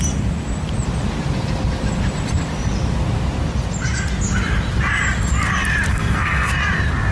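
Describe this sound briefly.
Outdoor ambience: a steady low rumble.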